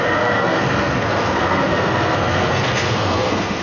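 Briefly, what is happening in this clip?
Oslo SL95 tram running past close by: rumble of wheels on the rails with a steady electric whine.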